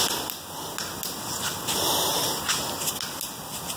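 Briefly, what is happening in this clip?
A scattering of short, sharp clicks, several in quick pairs, over a low steady background hiss.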